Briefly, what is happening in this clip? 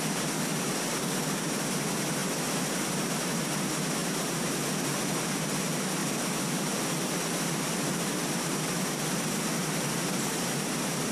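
Steady hiss of a GoPro's built-in microphone with a faint high whine in it, no distinct sounds over it; the slow paint pour makes no audible sound.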